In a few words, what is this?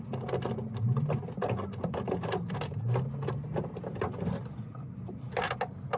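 bolt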